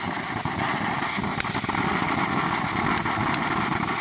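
TNT Fireworks Surf's Up fountain burning with a steady rushing hiss of spraying sparks, with a few sharp crackles.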